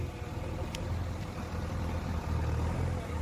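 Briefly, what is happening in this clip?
JCB backhoe loader's diesel engine running steadily as the backhoe arm digs soil.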